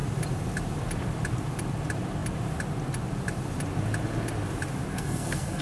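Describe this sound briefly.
Inside a car's cabin while driving on a snowy highway: a steady low rumble of engine and tyres.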